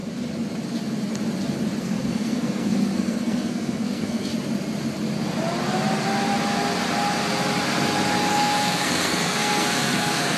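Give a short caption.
Maserati GranTurismo's naturally aspirated 4.7-litre V8 running at low revs as the car manoeuvres slowly in an underground car park.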